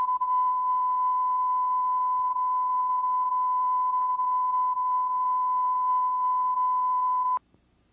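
A steady, unwavering beep-like test tone from the VHS tape's audio track that cuts off abruptly about seven and a half seconds in, leaving near silence.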